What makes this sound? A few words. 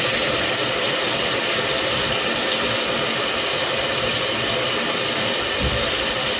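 noise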